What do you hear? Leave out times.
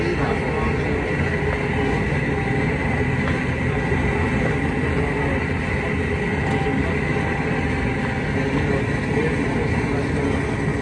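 Steady low engine rumble and hiss with a faint hum, even and unbroken: the houseboat's motor running.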